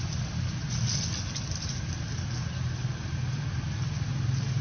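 A steady low engine-like hum runs throughout, with a brief stretch of rustling about a second in.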